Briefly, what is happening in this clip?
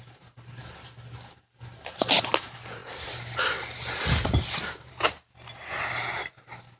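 Cloth rustling and rubbing as a cotton sock is pulled off a foot, in short scattered bursts.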